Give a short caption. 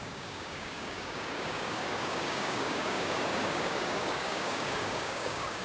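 Ocean surf breaking and washing up the beach.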